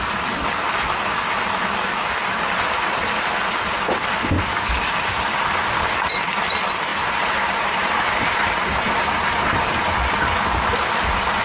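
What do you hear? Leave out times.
Bacon frying in a pan with soy sauce and agave syrup poured over it, sizzling and bubbling as the glaze reduces.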